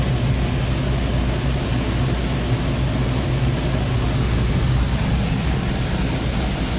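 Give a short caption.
John Deere 4400 combine running while harvesting soybeans, first heard up close on board as a loud, dense machinery noise.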